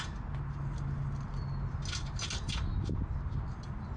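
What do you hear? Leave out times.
California ground squirrel eating nuts and seeds from a feeder tray close up: clusters of short, sharp crunching clicks over a steady low rumble.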